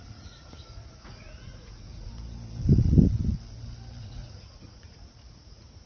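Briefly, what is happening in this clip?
Outdoor rural ambience: steady high chirring of insects such as crickets.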